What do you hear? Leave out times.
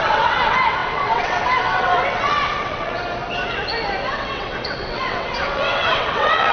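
Live basketball game sound on a hardwood court: the ball dribbling, sneakers squeaking and players' and spectators' voices mixing in the arena.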